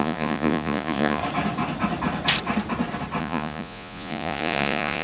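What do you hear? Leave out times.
Coloured pencil shading on paper: faint, quick scratching strokes.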